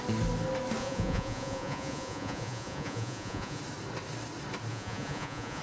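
Printing press machinery running: a steady mechanical hiss and clatter with a low rhythmic throb about twice a second.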